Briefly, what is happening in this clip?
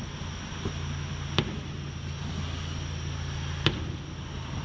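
Distant aerial fireworks bursting.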